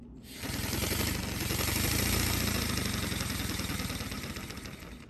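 Paper boxer-twin air engine driven by breath blown through a CPVC pipe, running with a fast rattle over the rush of blown air. It starts about half a second in, builds to its loudest about two seconds in, then fades as the breath runs out.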